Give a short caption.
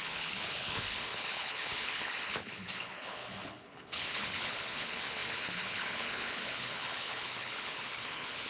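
CNC plasma cutter torch cutting steel plate at 28 amps.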